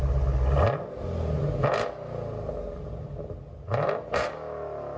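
2015 Dodge Challenger Scat Pack's 6.4-litre Hemi V8 running through factory 3-inch pipes, an X-pipe and Vibrant glass-pack mufflers with the rear mufflers deleted. It is held at high revs, let off about a second in, then blipped once about two seconds in and twice in quick succession near four seconds, falling back to idle between.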